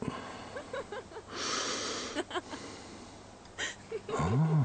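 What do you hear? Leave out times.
An old man breathing heavily and gasping in a series of separate breaths.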